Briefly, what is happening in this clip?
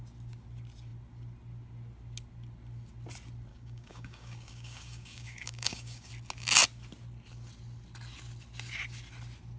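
Handling noise as the stun flashlight and its black nylon holster are turned over and rubbed in the hands: rustling and scraping with a few sharp clicks and taps.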